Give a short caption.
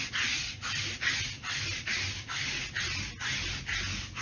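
Hands rubbing and rustling trading-card packaging. A few scattered rustles and clicks come first.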